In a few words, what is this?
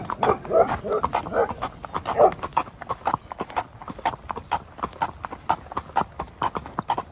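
horse hooves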